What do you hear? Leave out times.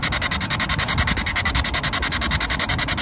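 P-SB7 spirit box sweeping the FM radio band: radio static chopped into rapid, evenly spaced pulses as it steps from station to station.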